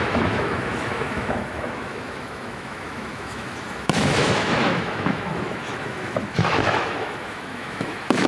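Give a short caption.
Professional fireworks display.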